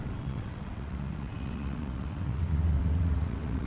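Low steady background rumble that swells about two and a half seconds in and eases slightly near the end.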